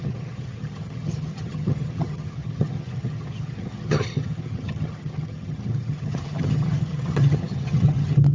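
Room noise of a large hall with a standing audience: scattered small knocks, clicks and rustling. There is a sharp click about three and a half seconds in and a louder low thump near the end.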